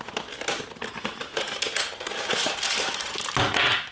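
Cardboard and plastic packaging rustling and crinkling in the hands as a product box is unfolded and its contents pulled out, with many small irregular crackles and a louder rustle near the end.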